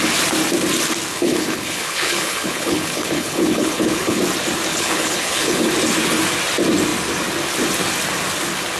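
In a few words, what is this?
wok stirring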